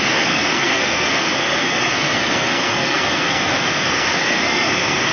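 Water pouring over a low weir into a river pool: a steady, unbroken rushing.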